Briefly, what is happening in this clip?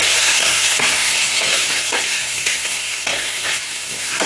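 Chopped long beans, onion and green chillies dropping into hot coconut oil in an aluminium pan and sizzling hard.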